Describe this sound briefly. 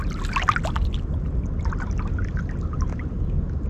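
Small lake waves lapping and splashing against a pebble shore.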